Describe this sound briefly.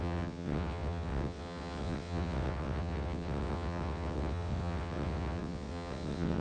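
Quadcopter drone in flight heard through its onboard camera's microphone: wind rushing over the mic with a low propeller hum that cuts in and out.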